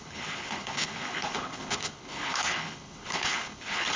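HO-scale model tank car rolled by hand back and forth across the rail gap between a stall track and the Atlas 305 turntable bridge, its wheels clicking over the joint: a few sharp little clicks, the loudest about two and a half seconds in, with soft rolling noise between. This is a check that the rails line up so the car crosses the gap without derailing.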